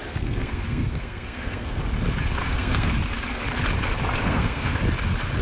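Wind buffeting an action camera's microphone as a mountain bike rolls fast down a dirt trail, a heavy low rumble that comes up about half a second in, with tyres and the bike rattling over dirt and small stones.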